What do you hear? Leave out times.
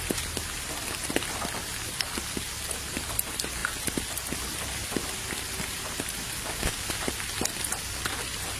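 Steady rain falling on a puddle and wet ground, with many separate drops ticking and splashing.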